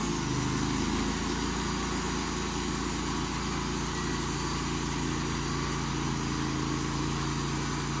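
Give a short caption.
Portable band sawmill's air-cooled engine running steadily.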